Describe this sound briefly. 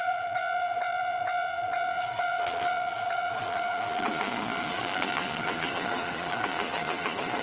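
Kintetsu 5820 series electric train passing at speed, wheels clicking over the rail joints, with a level-crossing warning bell ringing a steady tone.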